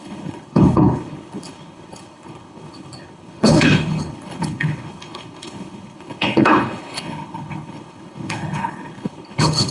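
Metal clinking and knocking of pliers and tools on a refrigerator compressor's cylinder head while prying at its pressed-on caps: about five sharp metal strikes with brief rattles, spaced two to three seconds apart, the loudest about three and a half seconds in.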